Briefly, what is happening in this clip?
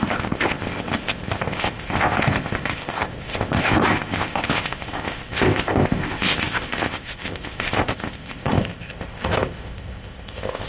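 A folded paper leaflet being handled and unfolded, crinkling and rustling.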